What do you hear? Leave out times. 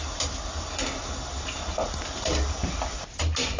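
Scattered light clicks and taps of a spoon against a stainless steel pot as zucchini are moved about in hot water, at irregular intervals.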